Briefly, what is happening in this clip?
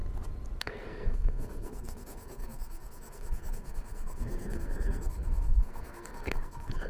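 Graphite pencil scratching across sketchbook paper as lines are shaded and darkened.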